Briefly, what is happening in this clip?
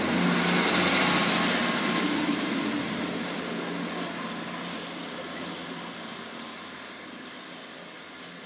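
Class 158 diesel multiple unit pulling away from the platform and receding: its diesel engines give a steady drone with a series of sharp clicks from the wheels over the rail joints.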